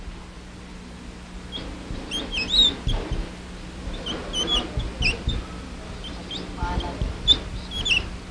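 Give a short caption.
Whiteboard marker squeaking against the board as Arabic script is written.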